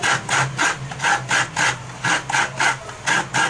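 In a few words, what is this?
coconut grater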